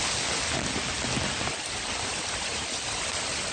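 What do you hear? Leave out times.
Heavy hurricane rain falling steadily on flooded, puddled ground.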